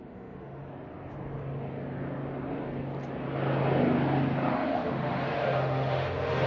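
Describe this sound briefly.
Consolidated B-24 Liberator's four radial engines in a low flyby.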